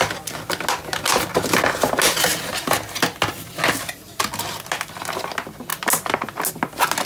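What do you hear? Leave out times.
Clear plastic blister-tray packaging crinkling and clicking as hands bend it and work an action figure out of it. It is a dense, irregular run of sharp crackles and taps, with short lulls.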